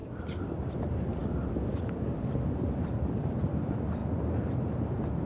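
Wind rumbling steadily on the microphone, building over the first second and then holding, with no engine tone in it.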